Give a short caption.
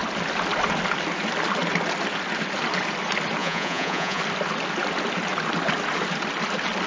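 Small moorland brook burbling steadily over rocks.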